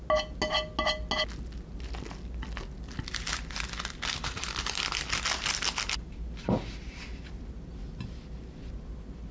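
A few sharp ringing knocks from the frying pan as the noodles are tipped out. Then a plastic instant-noodle seasoning sachet is torn open and crinkled as it is shaken out, in a dense crackle that stops about six seconds in. A short tone sliding steeply down in pitch follows.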